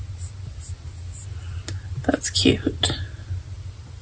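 A few softly whispered words about two seconds in, just after a single faint tap, over a low steady hum.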